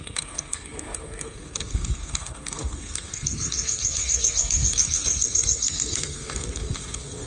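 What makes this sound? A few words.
bird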